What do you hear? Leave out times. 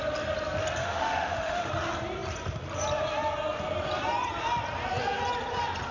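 A futsal ball being kicked and bouncing on an indoor court, with repeated thuds of passes and touches, while voices call out in the hall.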